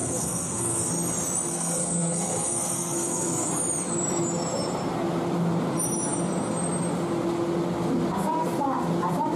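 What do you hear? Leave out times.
Tokyo Metro Ginza Line 1000 series subway train running into an underground station and slowing to a stop. A loud rumble of wheels on rail fades as it slows.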